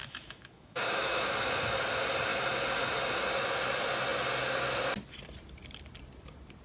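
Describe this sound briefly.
Heat gun blowing hot air onto a plastic drill battery case.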